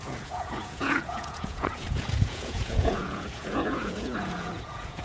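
Puppies barking and calling out at intervals while they play-fight, some calls bending in pitch, with a couple of low thuds near the middle.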